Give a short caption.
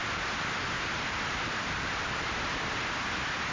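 Steady, even hiss of air flowing from a pressure suit's air supply hose, keeping the suit pressurised.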